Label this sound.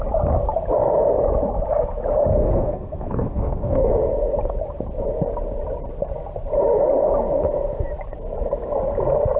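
underwater water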